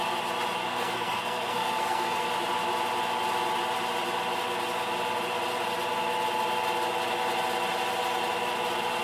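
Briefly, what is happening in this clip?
Force International knee mill running under CNC control, its half-inch end mill cutting metal plate: a steady machine hum made of several held tones over a hiss.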